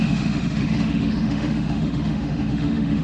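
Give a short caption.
A Formula speed boat's inboard engine idling steadily, its exhaust running out through the transom outlets with exhaust water splashing beneath them.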